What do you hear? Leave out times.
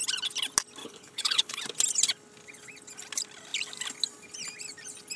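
Rapid, high-pitched squeaky chirps in clusters, the voices and work noises of fast-forwarded audio, over a faint steady hum.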